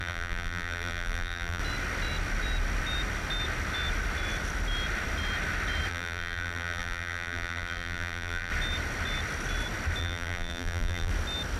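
A paragliding variometer beeping in short quick tones, about three a second, with a pitch that wavers up and down and a short break just after the middle; the beeping signals the glider climbing in lift. Wind rushes and buffets over the camera microphone underneath it.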